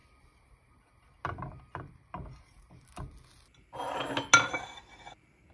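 Kitchenware handling: four sharp knocks about half a second apart, then a rough scrape of a toasted bread slice being taken out of a nonstick frying pan and put on a plate, with one sharp clink in the middle of it.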